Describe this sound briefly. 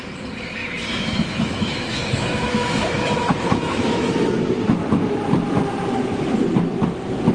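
Hamburg S-Bahn electric train running in beside the platform. Its wheels clatter over rail joints, and its motor whine falls steadily in pitch as it slows.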